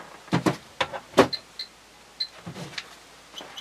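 A handheld Geiger counter being set down under a UVC lamp, with about four sharp plastic knocks in the first one and a half seconds. Three short high-pitched Geiger counter chirps follow.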